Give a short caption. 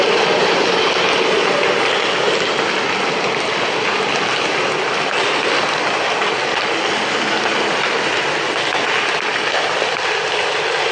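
Steady outdoor background hiss without a clear pitch.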